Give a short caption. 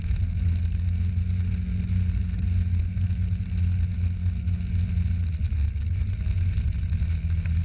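Vehicle engine running while driving along a street.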